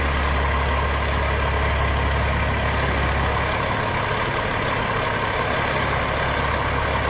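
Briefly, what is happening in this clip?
Heavy semi truck's diesel engine running at low speed as the loaded rig creeps forward.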